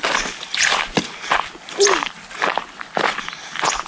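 Footsteps walking along a dry dirt footpath through dry grass, at a steady pace of about two steps a second.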